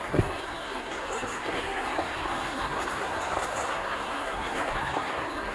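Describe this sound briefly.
Running water of a small stream: a steady rushing, with a few faint clicks over it.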